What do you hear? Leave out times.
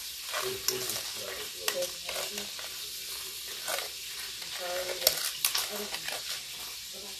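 A plastic spoon stirring diced apples and brown sugar in a stainless steel mixing bowl: irregular wet scrapes and clicks of the spoon against the metal, over a steady hiss.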